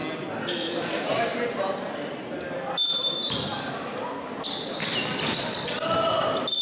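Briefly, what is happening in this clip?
Basketball game sounds in a large echoing gym: a basketball bouncing on the wooden court, short high squeaks of sneakers, and the voices of players and spectators.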